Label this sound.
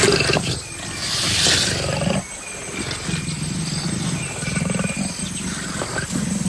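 big cat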